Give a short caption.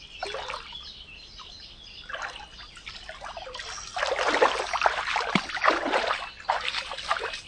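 Water splashing in the shallows in three longer bouts with smaller splashes between, with birds chirping faintly.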